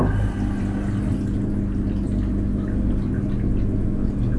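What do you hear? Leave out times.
LG FHT1208SWL direct-drive front-load washing machine in its rinse cycle.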